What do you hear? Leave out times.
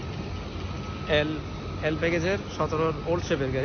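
Intermittent voices talking, in short phrases, over a steady low background rumble.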